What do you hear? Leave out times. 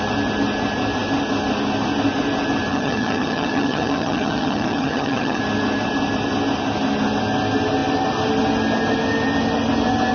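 Indesit front-loading washing machine running mid-cycle.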